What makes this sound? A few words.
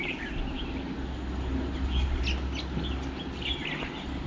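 bird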